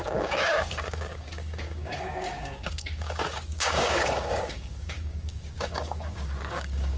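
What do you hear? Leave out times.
Water sloshing and splashing in a tub as hands move and lift filled water balloons, with a few short, loud animal calls from farm animals among it.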